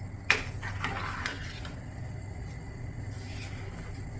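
A spatula knocks once against a stainless steel pan about half a second in, then stirs a thick yogurt curry with a few faint scrapes, over a steady low hum.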